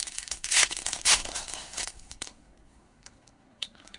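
Foil wrapper of a baseball card pack being torn open and crinkled, in crackly bursts over the first two seconds or so. The sound then drops to faint rustling as the cards are handled, with a single click near the end.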